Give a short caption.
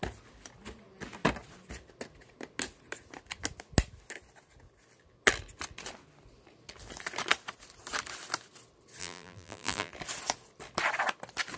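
Hands handling plastic VHS and DVD cases and their paper inserts: irregular clicks and knocks of the plastic cases mixed with paper rustling.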